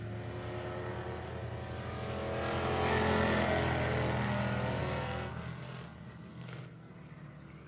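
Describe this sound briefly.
A small pack of pickup trucks racing round a short oval, their engines running hard.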